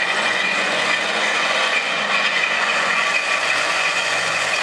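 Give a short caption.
Demolition derby cars' engines running and revving together in a loud, continuous din, their pitches wavering up and down.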